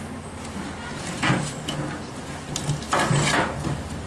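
Wooden beehive parts scraping and knocking as they are worked in the hive box: one short scrape about one and a half seconds in, then two more close together about three seconds in.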